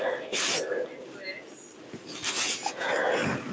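A person's breathing close to the microphone: one short, sharp breath about half a second in, then softer breaths near the end.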